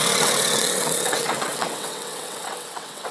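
Small step-through motorbike's engine running as it rides away over a wooden-plank bridge, loudest about half a second in and then fading into the distance. Loose deck boards knock lightly under its wheels, with a sharper knock near the end.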